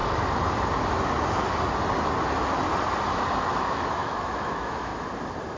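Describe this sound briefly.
JR Central 383 series electric train passing by at speed.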